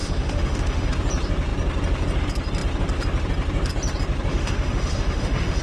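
Universal U445 DT tractor's diesel engine idling steadily with an even, rapid beat, heard close from the driver's seat. The engine was cold-started about a minute earlier and is still warming up.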